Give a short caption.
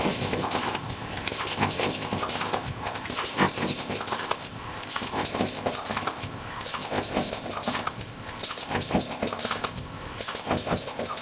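Automatic cartoning machine running.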